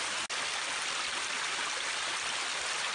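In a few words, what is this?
stream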